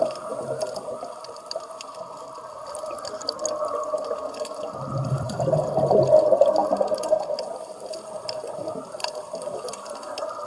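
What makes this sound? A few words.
scuba bubbles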